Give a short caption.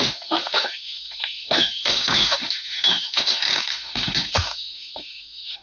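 Dodos chisel on a long pole jabbed into the frond bases of an oil palm: cracking chops and the rustle of heavy palm fronds, in bursts of strikes with short lulls between.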